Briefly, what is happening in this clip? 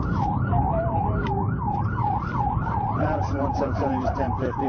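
Police siren on a fast yelp.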